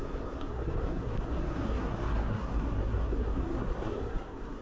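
Yamaha FZ25's single-cylinder engine running steadily at cruising speed, heard under a heavy low rumble of wind on the microphone and road noise.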